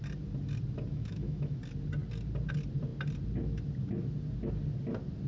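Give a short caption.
Ratchet wrench clicking in quick, even runs as a mounting bolt on a diesel fuel injection pump is undone.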